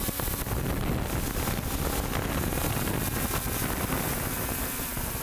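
Multicopter's electric motors and propellers running, heard through the onboard camera's microphone with heavy wind buffeting; a faint steady motor whine comes through more clearly in the second half.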